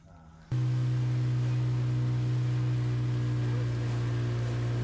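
An engine running at a steady speed, loud and close, cutting in abruptly about a second in and holding an even pitch throughout.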